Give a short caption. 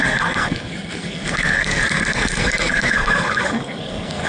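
Spinning fishing reel being cranked.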